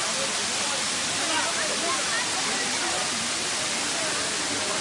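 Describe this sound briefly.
Kiliyur Falls pouring down a steep rock face close by: a steady, unbroken rush of falling water.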